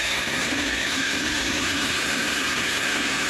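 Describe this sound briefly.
Electric toothbrush buzzing steadily.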